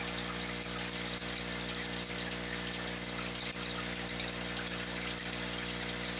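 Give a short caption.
Aquarium equipment running steadily: a low electric hum from the air pump under a constant fizz of bubbles and trickling water from the air-driven sponge filter, with scattered small pops.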